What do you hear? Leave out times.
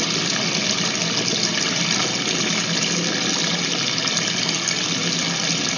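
Bathroom tap running steadily, its stream splashing into the sink basin and over a cupped hand.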